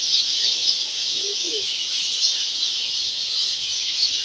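Dense, steady high-pitched chatter and squeaking of a large colony of straw-coloured fruit bats.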